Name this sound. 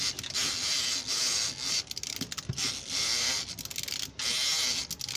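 toy mechanism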